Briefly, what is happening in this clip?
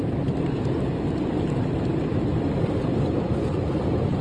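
Steady rush of a fast-flowing river, an even noise that holds at the same level throughout without breaks.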